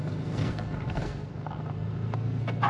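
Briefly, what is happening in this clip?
Toyota FJ Cruiser's V6 engine and road noise heard from inside the cabin while driving.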